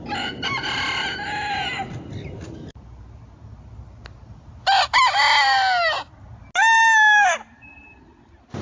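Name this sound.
rooster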